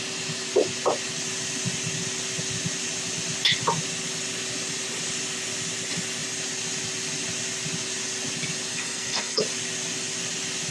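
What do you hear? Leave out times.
Vacuum for a CNC router's vacuum table running steadily with a low hum. A few sharp clicks and clanks come from hands and a wrench working on the stopped spindle's dust shoe and collet during a bit change.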